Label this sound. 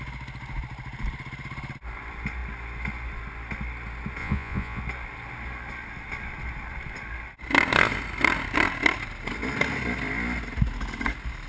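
motorcycle engine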